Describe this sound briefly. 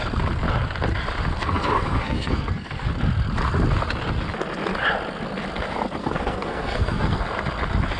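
Mountain bike riding fast down a dirt trail: tyre rumble over dirt and rock, rattling knocks from the bike and wind on the microphone.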